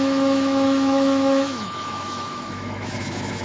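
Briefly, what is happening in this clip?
Sanding on car body panels.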